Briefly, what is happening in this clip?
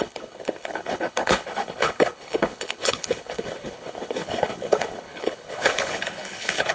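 Plastic packaging of a trading-card box being handled off-camera.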